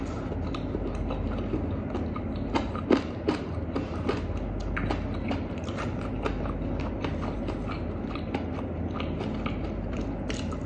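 Close-up chewing and biting of crispy fried chicken, with small crunches and wet clicks as meat is pulled from the bones by hand. A cluster of sharper crunches comes about two and a half seconds in.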